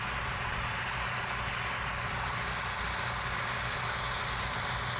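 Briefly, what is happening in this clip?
Vintage Fiat tractors' engines running steadily under load close by, one pulling a plough through the field, a continuous loud engine drone.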